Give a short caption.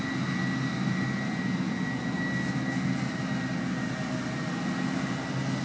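New Holland self-propelled forage harvester running steadily under load while chopping maize, with a tractor running alongside: a deep engine drone under a steady high whine.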